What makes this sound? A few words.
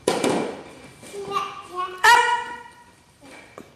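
child voice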